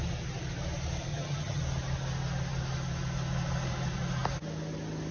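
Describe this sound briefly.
The 35-foot Caribbean sportfishing boat's diesel engines running under way: a steady low drone over a rushing hiss of wake and wind.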